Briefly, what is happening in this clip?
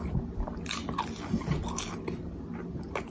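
Close-up chewing of a mouthful of burger: soft wet smacks and small crunches coming irregularly, over a faint steady room hum.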